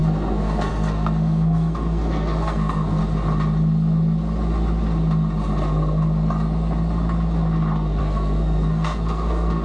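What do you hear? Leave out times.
A heavy machine's engine runs steadily with a low drone, under scattered clicks and rattles.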